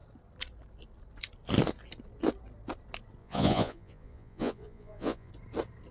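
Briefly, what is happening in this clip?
A person eating river snail curry with rice, close to the microphone: chewing, with many short sharp clicks and a few much louder ones scattered through.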